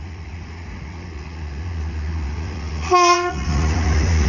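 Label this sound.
rail maintenance vehicle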